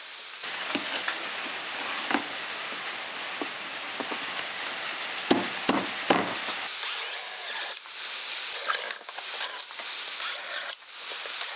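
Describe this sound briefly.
Woodshop work on a pine board: scattered knocks and handling clicks.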